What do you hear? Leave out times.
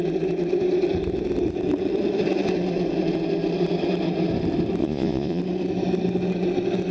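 Hose-fed rotary polishing tool running steadily against a ship's propeller blade, heard underwater: a constant machine hum with scraping and crackling from the disc on the metal.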